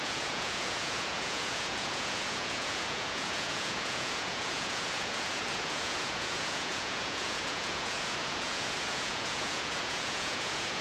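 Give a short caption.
Steady, even hiss from the blank end of an old home-movie recording being played back, with no other sound in it.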